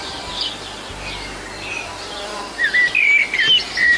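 Birds calling outdoors: faint high calls at first, then a run of short, louder chirps from about three seconds in.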